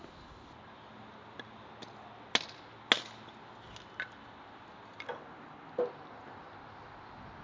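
Hatchet chopping kindling on a wooden block: a few sharp strikes, the loudest about three seconds in, followed by lighter knocks of wood.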